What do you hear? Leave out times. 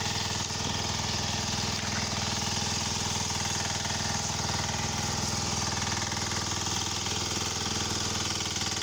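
Lombardini single-cylinder diesel engine of a walk-behind power weeder running steadily, its rotary tines in the soil.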